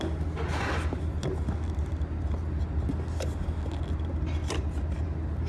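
Light clicks and taps of a fingertip and thumbnail on the lid of a lacquered soup bowl as it is pressed to free it. About six sharp ticks are spread out, with a short scrape near a second in, over a steady low hum.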